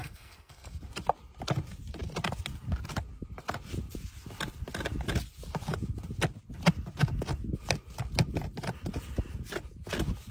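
Farrier's hand tool scraping packed dirt and sole from a horse's hoof, a quick, irregular run of short scrapes and knocks.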